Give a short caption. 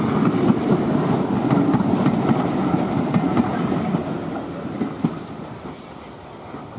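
WD Austerity 2-8-0 steam locomotive No. 90733 with its train running past close by. The noise builds to its loudest as the engine passes.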